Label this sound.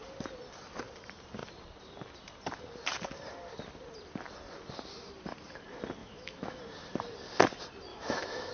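footsteps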